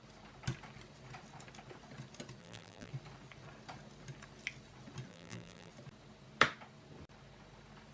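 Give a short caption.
Wire whisk beating a thick wet mixture in a glass bowl: irregular clicks of the wires against the glass with soft wet squelching, over a steady low hum.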